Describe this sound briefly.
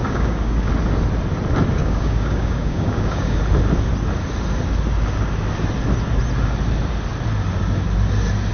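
Steady wind rush on the microphone from riding.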